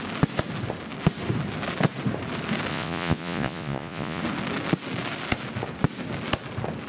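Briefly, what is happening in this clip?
Aerial firework shells bursting in a fireworks display.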